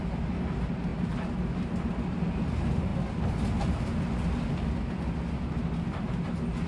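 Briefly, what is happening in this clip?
Intercity bus cruising on the highway, heard from inside the cabin: a steady low rumble of engine and road noise, with a few faint clicks and rattles.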